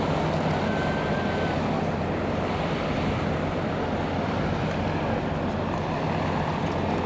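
Steady low hum of the lake freighter Arthur M. Anderson's machinery as it passes close by, over the rushing wash of its bow wave and wind on the microphone. A faint short whistle sounds about half a second in.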